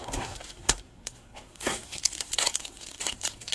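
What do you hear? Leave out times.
Shiny plastic wrapper of a Panini Limited basketball card pack crinkling and tearing as it is worked open by hand, in irregular bursts.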